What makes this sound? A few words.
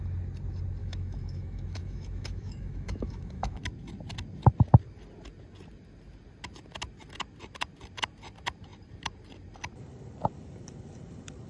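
knife scraping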